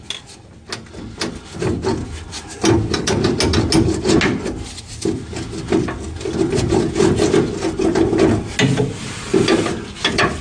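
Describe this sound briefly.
Metal ratchet wrench lightly tapping on the front leaf spring bolts of a 1949 GMC truck and clicking as it works them.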